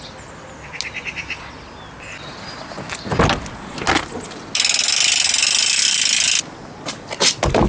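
Handling of a car and its roof bike carrier: a few small clicks, two sharp knocks, then a loud rapid mechanical rattle lasting about two seconds, and more clicks and knocks near the end as a mountain bike is lifted onto the carrier.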